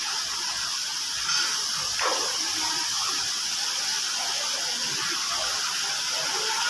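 Artificial-rock water feature's fountain jets and small waterfall splashing into the pool, a steady rushing hiss. A short sharp click comes about one and a half seconds in, followed by a quick falling tone.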